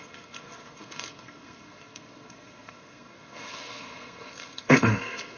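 Light clicking of small plastic LEGO bricks as they are handled and sorted, with a soft breath about three and a half seconds in and a short murmured voice sound near the end.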